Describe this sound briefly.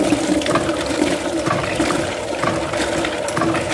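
Hand water pump at a well being worked stroke after stroke.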